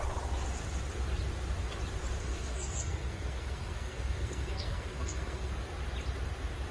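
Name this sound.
crane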